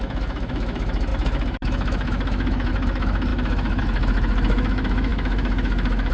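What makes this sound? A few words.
diesel engine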